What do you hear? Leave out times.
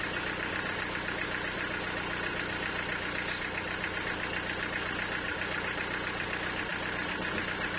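Band sawmill running steadily without cutting, its drive and blade giving a constant machine hum with a fast, even pulse.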